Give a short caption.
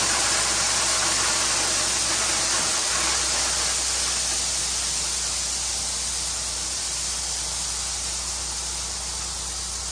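Load of crushed stone sliding out of a tipping dump truck's raised bed onto the ground: a steady rushing hiss that slowly grows quieter as the load runs out, with the truck's engine running steadily underneath.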